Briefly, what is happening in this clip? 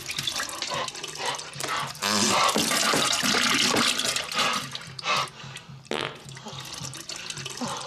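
A toilet gurgling, sputtering and splashing in irregular bursts, like a broken toilet.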